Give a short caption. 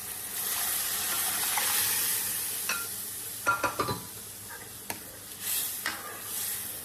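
Pieces of elephant apple (outenga) sizzling loudly in hot spiced oil in a steel kadai.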